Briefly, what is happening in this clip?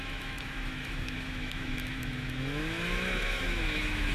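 Arctic Cat snowmobile engine running at trail speed, heard from the rider's seat, with wind rushing over the microphone.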